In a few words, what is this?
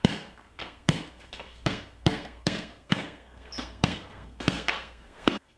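basketball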